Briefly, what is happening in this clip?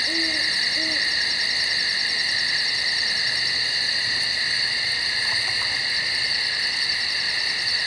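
A steady insect chorus: a high, continuous chirring with a fast even pulse.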